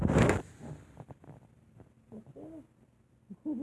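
A loud, brief rush of handling noise on the phone's microphone just after the start as the phone is turned around. Then come two short wavering hoot-like vocal sounds, one about halfway through and one near the end.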